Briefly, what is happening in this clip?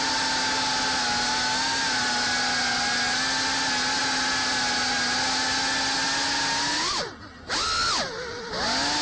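GEPRC Cinelog 35 ducted cinewhoop FPV drone's brushless motors and propellers whining loudly, recorded by the onboard camera.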